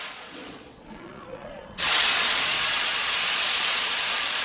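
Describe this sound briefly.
Laser cutting head blowing assist gas onto a metal tube as it cuts.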